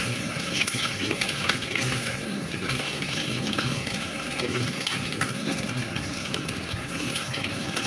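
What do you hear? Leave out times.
Whole boiled eggs frying in hot oil in a pan, stirred with a wooden spatula: steady sizzling full of small crackling spatters.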